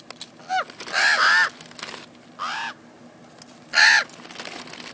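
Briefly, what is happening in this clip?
Common ravens calling: about fourteen short caws, some single and some in quick pairs or threes, each with a pitch that rises and falls.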